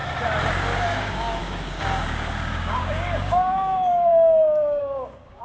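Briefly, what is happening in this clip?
A tractor engine running as the tractor drives the course.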